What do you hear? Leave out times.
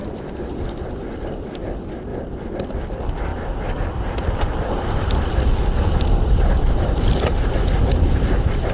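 Wind rumbling on the microphone of a road bike in motion, over the hiss of its tyres rolling on asphalt.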